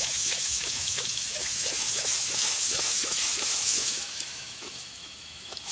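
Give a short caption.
Garden hose spray nozzle hissing as its jet splashes into a Saint Bernard's mouth while the dog snaps and laps at the water. The hiss fades and comes back several times, with wet splatters and gulping throughout.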